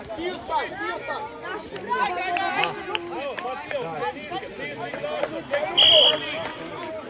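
Several players' voices calling out at once across a football pitch, with a short, sharp whistle blast about six seconds in.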